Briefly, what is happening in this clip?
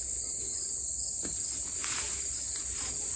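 A steady high-pitched insect chorus, with faint rustling of hands feeling through wood-chip mulch and soil.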